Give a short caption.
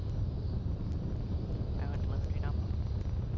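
Falcon 9 first stage's nine Merlin 1D engines at full thrust during ascent: a loud, steady, deep rumble with sparse crackle.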